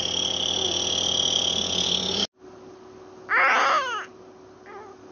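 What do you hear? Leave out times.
Newborn baby crying.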